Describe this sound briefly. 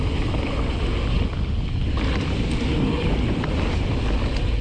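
Wind rushing over a bike-mounted action-camera microphone, with the constant rumble and rattle of a mountain bike's tyres and frame running down a dirt trail.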